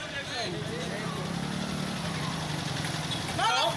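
An engine idling with a steady low hum, under a few short calls from men in the crowd at the start and the end.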